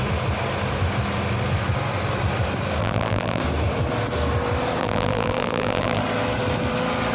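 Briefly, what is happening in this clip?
Sonalika DI 35 tractor's diesel engine pulling hard under the weight of a fully loaded trolley.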